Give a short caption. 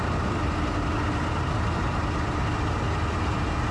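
MTU 20V4000 twenty-cylinder diesel prime mover of a CRRC SDA1 locomotive running at a steady speed, heard close up inside the engine compartment: a loud, even rumble with a few steady whining tones over it.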